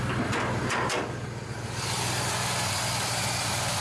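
V8 engine of a 1958 Chevrolet half-ton pickup idling steadily. About two seconds in, a steady rushing hiss joins the hum.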